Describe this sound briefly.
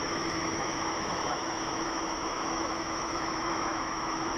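Jet airliner's engines at takeoff power as it climbs out, a steady roar with a constant hum running through it.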